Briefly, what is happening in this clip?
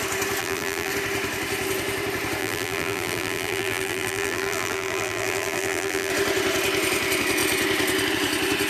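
Small engine-driven irrigation water pump running at a steady speed, drawing water through the hose.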